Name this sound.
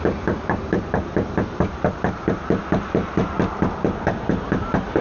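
door knock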